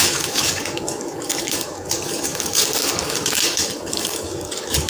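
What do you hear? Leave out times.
Fresh green corn husks being torn and peeled off the cob by hand: irregular rustling and crinkling, with a few sharper rips.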